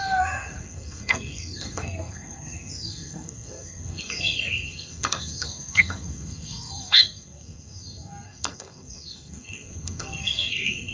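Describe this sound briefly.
Sooty-headed bulbul calling.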